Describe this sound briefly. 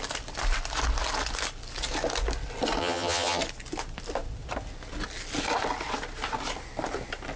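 Foil trading-card pack wrappers crinkling and crackling as they are handled and crumpled, in uneven clusters.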